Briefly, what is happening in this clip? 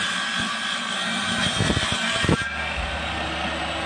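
Table saw, a circular saw mounted under a wooden table, ripping through a plywood sheet.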